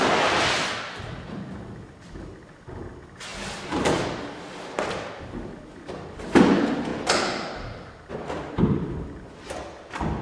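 A series of irregular thumps and knocks, each with a short noisy decay, the loudest just under six and a half seconds in.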